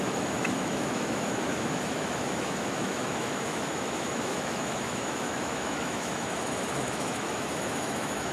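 Steady rushing outdoor background noise with a thin, high, steady tone, and a short, fast, high ticking trill about six and a half seconds in.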